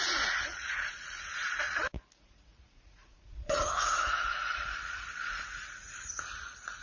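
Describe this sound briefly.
Loud retching and vomiting sounds.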